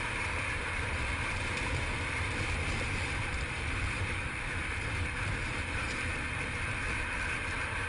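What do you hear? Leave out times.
Loud, steady rush of wind and road noise from a car driving at speed, heard from on top of the car's roof.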